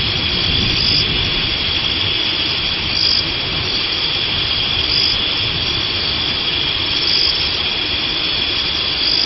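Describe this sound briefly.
Night insects calling: a steady high cricket trill.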